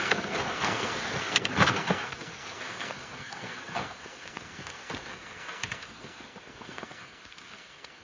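Boots crunching through deep snow with a plastic sled scraping and hissing along behind, loud at first and fading as they move away.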